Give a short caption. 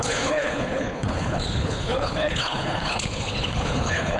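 Indoor basketball game in a large, echoing gym: a ball bouncing on the hardwood floor, with footsteps and players' indistinct voices.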